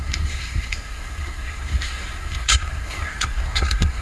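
A few sharp, irregular clicks and snaps over a low steady rumble. The clearest comes about two and a half seconds in, and several more follow close together near the end.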